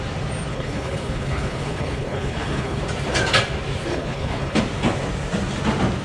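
Steady low rumble, with several short knocks and clacks around the middle.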